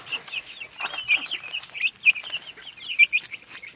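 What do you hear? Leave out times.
A flock of young Cornish Cross meat chicks peeping continuously, many short high calls overlapping, with light taps as they peck at feed in a metal trough.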